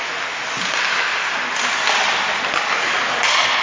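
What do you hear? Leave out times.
Ice hockey play.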